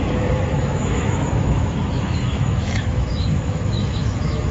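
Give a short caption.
Outdoor background ambience.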